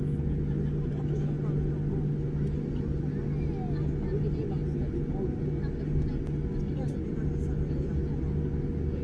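Steady low rumble and hum inside the cabin of a Boeing 787-9 airliner taxiing on the ground, engines at idle.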